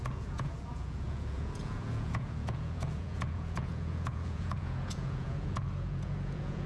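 A knife chopping crispy roast pork: sharp, irregular strikes about two a second, over a steady low rumble of traffic.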